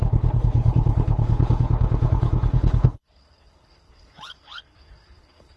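Honda CB500X's parallel-twin engine and riding noise, loud with a fast steady pulsing, that cuts off suddenly about three seconds in. Then a quiet background with a steady high drone and two quick rising chirps.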